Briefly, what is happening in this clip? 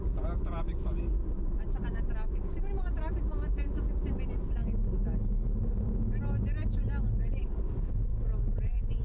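Car driving at road speed, heard from inside the cabin: a steady low rumble of tyres and engine, with people talking indistinctly over it.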